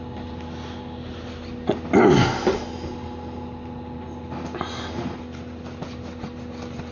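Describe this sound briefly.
A laptop CD-ROM drive reading and seeking as files are copied off a disc: a steady hum with faint irregular clicking and ticking.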